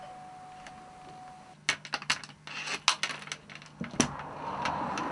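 A doorbell sounds a steady tone for about two seconds, then a brass Yale door chain clinks and rattles in its slide as it is fastened, a run of sharp metallic clicks that grows into a denser rattle with low thuds as the door is eased open on the chain near the end.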